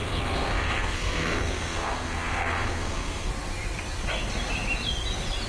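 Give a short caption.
Birds calling and chirping, with quick pitch sweeps and short calls scattered through, over a steady low noise.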